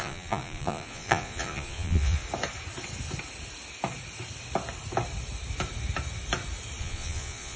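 Wooden spatula stirring ginger frying in oil in a non-stick pan, knocking and scraping against the pan in irregular clicks about once or twice a second, over a faint steady sizzle.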